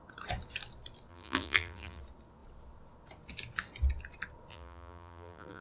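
Computer keyboard keys clicking in short runs of keystrokes with pauses between them.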